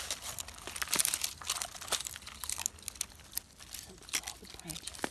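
A dog crunching twigs and dry leaves in its mouth as it rummages on snowy ground: irregular crackling and crunching in short bursts.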